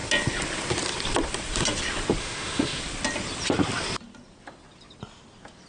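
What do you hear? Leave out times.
Food preparation at an outdoor table: loud clatter and knocks.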